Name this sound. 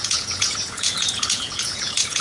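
water trickle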